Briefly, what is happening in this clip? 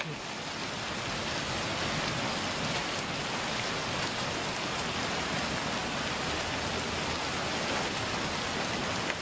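Heavy rain pouring steadily onto the alley pavement and roofs.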